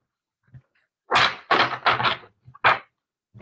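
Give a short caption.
A deck of tarot cards being shuffled by hand on a table: a string of quick slaps and taps of the cards.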